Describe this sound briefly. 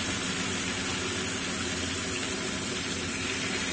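Marinated chicken pieces frying in hot oil with cumin seeds in a pan, a steady sizzle.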